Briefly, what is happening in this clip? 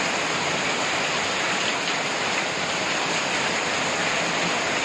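Heavy rain pouring steadily, a dense even hiss of rain falling on trees and rooftops.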